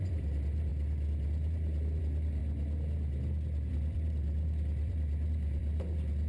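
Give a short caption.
IMCA sport mod race car's 355 crate V8 running, heard from the cockpit as a very loud, steady low drone.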